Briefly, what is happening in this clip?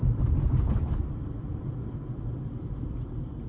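Car driving on the road.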